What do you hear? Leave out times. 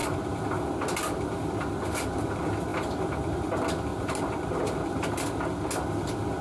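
Hoover VTV581NC vented tumble dryer running: a steady drone from the motor and fan as the drum turns, with frequent light clicks and knocks from the load of laundry tumbling against the drum.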